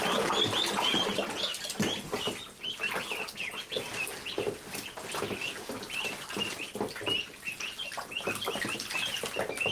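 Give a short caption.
A brood of Khaki Campbell ducklings peeping constantly with many overlapping high chirps, while the ducklings splash and paddle in a tub of shallow water.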